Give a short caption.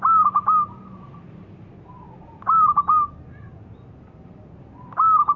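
Zebra dove (perkutut) cooing.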